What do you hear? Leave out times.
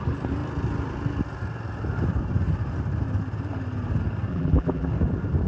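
Motorcycle engine running at riding speed, its pitch wavering a little.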